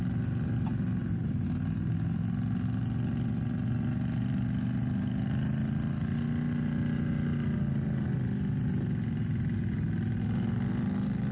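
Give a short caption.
Several ATV engines running at once, idling with repeated rises and falls in revs as the quads work in deep mud.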